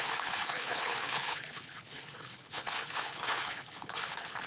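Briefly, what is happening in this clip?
A gritty sand-cement chunk crumbling in the hand: crunching and grinding as it breaks apart, with grit and small pieces pouring and splashing into a basin of water. It comes in uneven swells, with a few sharper cracks as bits snap off.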